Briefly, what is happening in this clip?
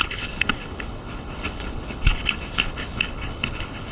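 A cat's paws and claws stepping and scratching on the plastic wrap of hay bales, heard close up from a camera worn by the cat. There are irregular crinkles and scrapes with a few sharp clicks.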